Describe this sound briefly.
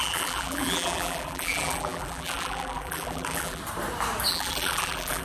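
Table tennis rallies: the ball clicking back and forth off the paddles and the table in quick, repeated sharp ticks.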